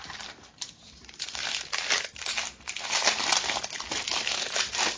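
Plastic packaging bag crinkling as hands unwrap it, in quick irregular crackles that grow louder after about a second.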